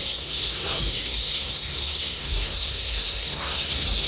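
Water running steadily from a garden hose, splashing over a small dog being washed.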